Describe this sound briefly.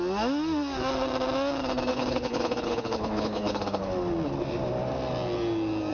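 Off-road vehicle engine heard up close from the rider's own machine, running hard across sand dunes.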